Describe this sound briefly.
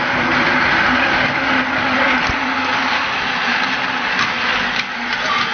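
Battery-powered LEGO Duplo toy train's electric motor whirring steadily as it runs along plastic track.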